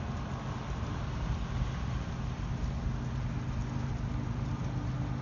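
A steady, low engine hum with a faint background hiss, holding even throughout.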